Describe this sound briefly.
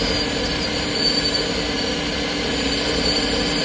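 Radio-controlled model construction machinery running.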